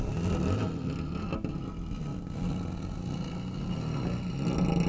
Sound effects > Objects / House appliances
Scratching the Guitar Pick along Guitar String
The sound of the guitar pick scratching along the guitar strings Recorded with Zoom Essential h1n